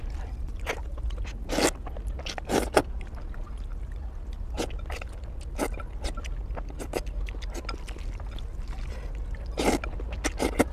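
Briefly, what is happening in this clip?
A person eating noodles close to the microphone: slurping strands in and chewing, a string of short sharp mouth sounds at irregular intervals.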